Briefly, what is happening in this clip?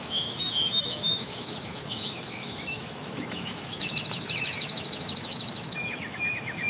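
Several songbirds singing over one another in repeated chirps, whistles and trills.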